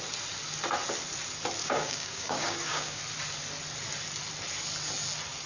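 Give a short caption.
A spatula stirring soaked flattened rice (poha) in a nonstick frying pan over a faint steady sizzle.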